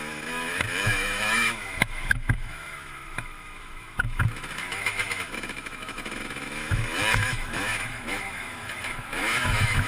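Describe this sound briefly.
Motocross bike engine revving up and falling back again and again as it is ridden hard through the gears, heard from a helmet-mounted camera with wind rushing over the microphone. A few sharp knocks come through along the way.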